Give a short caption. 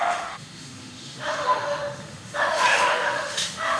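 An animal crying out again and again.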